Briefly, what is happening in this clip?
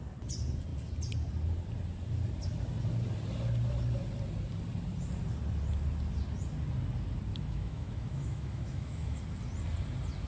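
Steady low rumble of background noise, with faint, brief high chirps scattered through.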